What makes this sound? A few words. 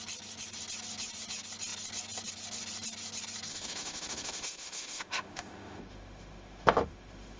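sandpaper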